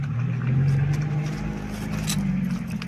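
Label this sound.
vehicle engine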